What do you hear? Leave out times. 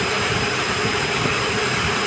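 Steady, loud running noise of a reverse-osmosis plant's pumps and motors, a dense hiss with several steady whining tones over it, and water jetting from the membrane pipework.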